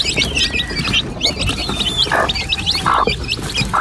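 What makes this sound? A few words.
chicken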